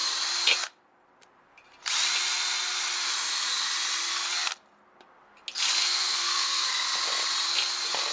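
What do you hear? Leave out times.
Handheld power drill boring pilot holes into a pine log through a steel bracket, for lag screws.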